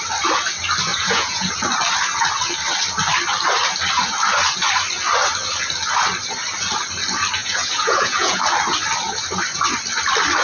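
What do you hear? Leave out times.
Water pouring from a pipe into a soaking pool, a steady splashing rush of water falling onto water.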